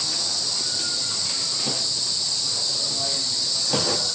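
A steady high hiss throughout, with faint rubbing and two soft knocks, about two and four seconds in, as writing is wiped off a whiteboard.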